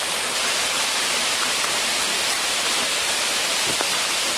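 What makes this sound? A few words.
waterfall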